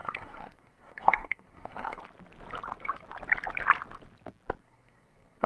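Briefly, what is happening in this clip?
Ural owl bathing in a shallow pool, splashing as it dips into the water and beats its wet wings.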